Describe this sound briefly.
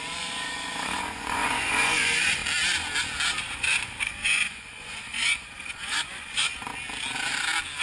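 Dirt bike engines revving up and down on a trail ride, heard from a camera mounted on one of the bikes.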